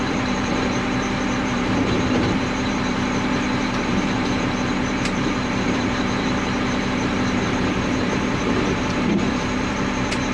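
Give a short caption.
Garbage truck's diesel engine idling steadily in the cab.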